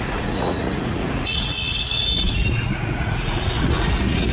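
Car driving in city traffic: a steady low rumble of engine and road noise that grows somewhat louder in the second half, with a brief high-pitched sound lasting about a second, about one and a half seconds in.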